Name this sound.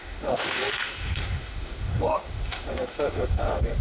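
rifle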